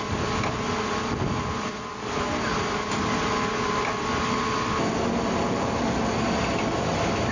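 Steady shipboard machinery and wind noise on a deck during underway replenishment at sea, with a few sharp knocks. A faint steady hum changes pitch about four and a half seconds in.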